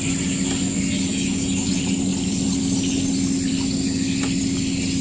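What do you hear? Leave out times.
Steady high-pitched drone of insects, such as cicadas or crickets.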